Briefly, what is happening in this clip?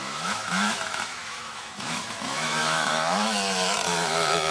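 Off-road motorcycle engines.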